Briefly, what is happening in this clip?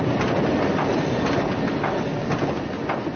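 Printing press running.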